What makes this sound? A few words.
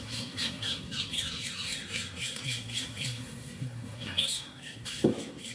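parakeet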